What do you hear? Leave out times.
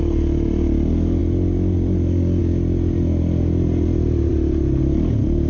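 Sport quad (ATV) engine running under throttle while riding on sand, its pitch rising and falling a few times as the throttle changes.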